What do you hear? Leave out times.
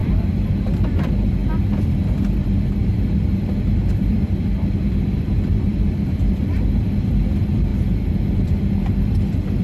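Cabin noise in the aft cabin of a Boeing 757-300 taxiing: a steady low rumble from the engines at taxi power, with a constant hum.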